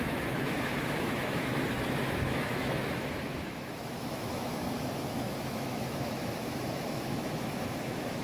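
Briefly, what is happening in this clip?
Shallow rocky river rushing and splashing over boulders in small rapids, a steady roar of water.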